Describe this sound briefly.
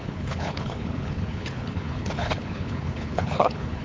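Large kitchen knife slicing boiled beef tripe on a wooden cutting board.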